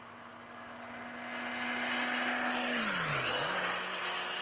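A motor vehicle passing on a nearby road: tyre and engine noise build up, are loudest about three seconds in, then fade, with the engine's tone dropping in pitch as it goes by.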